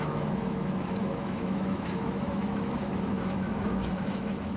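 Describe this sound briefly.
Loaded coal tubs on a cable haulage rumbling along the rails, with a steady hum from the haulage.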